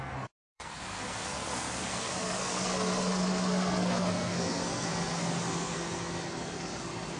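Long-distance coach driving past close by: engine drone and road noise swelling to a peak about three and a half seconds in, then slowly fading as it moves away. A brief dropout in the sound comes about half a second in.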